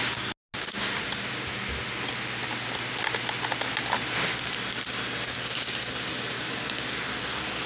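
Light clicks and taps of small plastic toy figures being handled and moved, over a faint steady hum. The sound cuts out briefly just over half a second in.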